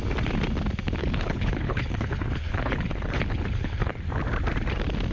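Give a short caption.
Steady, loud wind buffeting the microphone of a moving motorcycle, with vehicle noise underneath.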